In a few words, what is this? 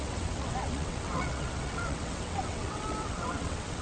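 birds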